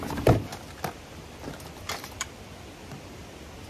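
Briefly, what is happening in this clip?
Camping gear being handled.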